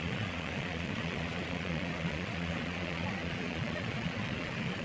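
Flooded river rushing steadily over a weir, a continuous even noise of high, fast-moving water.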